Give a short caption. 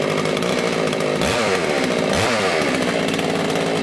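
Two-stroke chainsaw engine of a Farmertec G660 (Stihl MS660 clone) running a railway impact wrench, its speed dipping briefly a few times.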